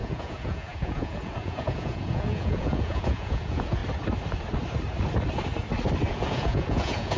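Passenger train running along the track, heard from inside the coach: a steady rumble with wheels clattering over the rails in many irregular clacks. It cuts off suddenly near the end.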